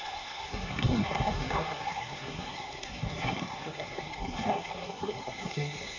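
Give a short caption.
Underwater recording of a scuba diver's exhaled bubbles gurgling past the camera housing. They come in bursts.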